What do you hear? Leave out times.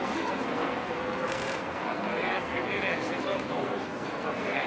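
Indistinct voices of players and coaching staff carrying across an outdoor training pitch over a steady background wash of noise. A few short, sharp knocks are scattered through it.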